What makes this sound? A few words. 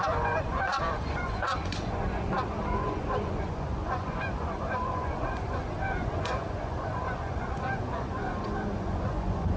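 goose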